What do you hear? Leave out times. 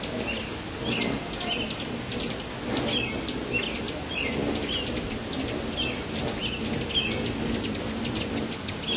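Several hummingbirds hovering and darting around a feeder: a steady buzzing hum of their wings.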